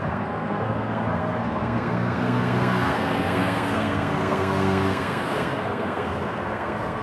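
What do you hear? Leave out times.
Wind and tyre noise of a bicycle ride on a city street.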